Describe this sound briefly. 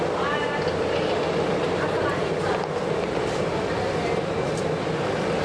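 Doughnuts deep-frying in a stainless-steel fryer, the oil bubbling and sizzling steadily around the dough rings. Voices can be heard faintly in the background.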